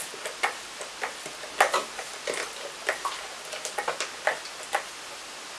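A plastic trigger spray bottle squirting water onto hair in quick, short spritzes, about two or three a second at an uneven pace.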